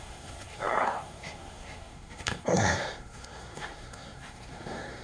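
A pet dog making two short vocal sounds about two seconds apart while playing with a plush toy monkey. A sharp click comes just before the second sound.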